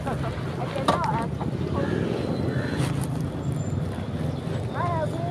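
Motorcycle engine idling with a steady low rumble, with wind buffeting the microphone.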